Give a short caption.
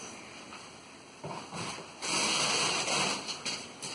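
Someone moving about the room and handling things: soft rustling and a few light knocks.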